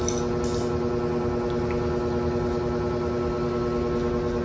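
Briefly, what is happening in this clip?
Motorised spinning toy chick running with a steady hum of several fixed tones.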